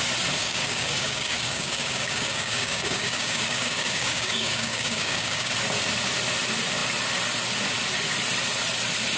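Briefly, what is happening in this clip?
Galunggong (round scad) frying in hot oil in a frying pan.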